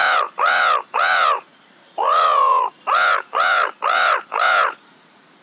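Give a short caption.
A man imitating birds with his voice.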